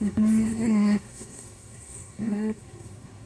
Sound effects > Animals
Miscellaneous Hoofstock - Alpaca; Two Moans, Close Perspective
An alpaca moans twice. Recorded with an LG Stylus 2022.